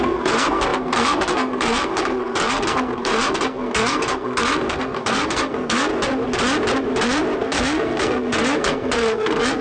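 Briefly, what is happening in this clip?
Nissan GT-R R35's twin-turbo V6 through a straight-piped Armytrix exhaust, revved over and over in quick blips while the car stands still, its pitch rising and falling each time, with sharp pops all through.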